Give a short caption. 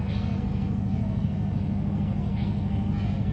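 Birds chirping, scattered short calls over a steady low hum.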